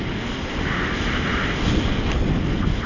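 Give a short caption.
Wind rushing over an action camera's microphone on a paraglider in flight, a steady loud buffeting.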